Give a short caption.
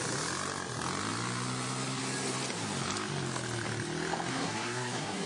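Small youth quad ATV's engine revving up and down over and over while it is ridden in tight turns.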